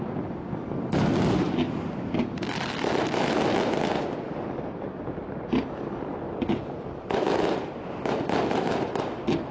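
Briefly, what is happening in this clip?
Fireworks display: a rapid, overlapping run of bangs and crackles from shells bursting and rising comets.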